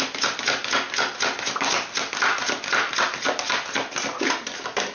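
A tarot deck being shuffled by hand: a rapid run of card clicks, several a second, that stops shortly before the end.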